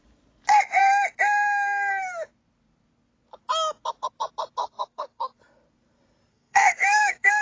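Rooster crowing cock-a-doodle-doo twice, about six seconds apart, each crow a short note then a long held one. Between the crows comes a quick run of about ten short clucking notes.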